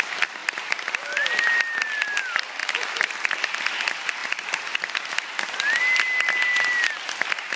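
Concert-hall audience applauding steadily after a piano performance. Two long, high, held tones ring out over the clapping, one about a second in and another about five and a half seconds in.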